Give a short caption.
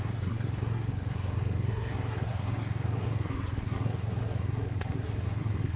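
Snowmobile engine running steadily at low revs as the sled travels slowly over packed snow, a constant low hum with no revving.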